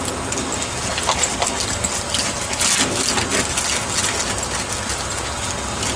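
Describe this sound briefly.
Steps crunching and rustling through dry cereal stubble, a run of small irregular crackles.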